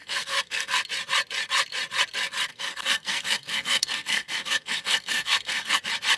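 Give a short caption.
Coghlan's bow saw crosscutting a log: fast, rhythmic back-and-forth rasping strokes of the blade through the wood, with a few short pauses between runs.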